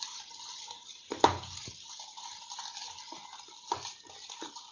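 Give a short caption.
Metal wire whisk beating cake batter of wheat flour, eggs, oil and sugar in a bowl: a steady scratchy scraping with quick clicks of the wires against the bowl.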